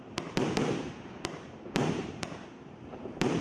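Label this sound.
fireworks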